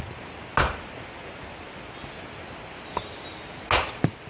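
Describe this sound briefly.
Homemade axe chopping a log on a chopping block.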